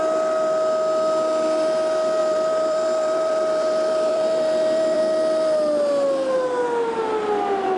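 Router table motor running with a steady high whine. About six seconds in it is switched off, and the whine falls steadily in pitch as the bit spins down.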